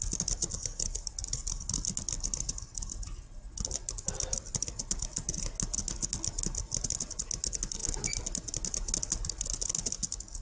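Typing on a computer keyboard: a fast, steady run of keystrokes, with a short pause about three seconds in.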